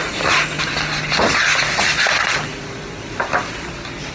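Paper pages of a picture book rustling and scraping in short bursts as the book is handled and a page is turned, with a brief sharp click near the end.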